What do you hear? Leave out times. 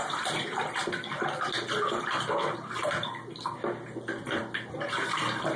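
A puppy splashing in shallow bathtub water, its paws sloshing the water in irregular splashes.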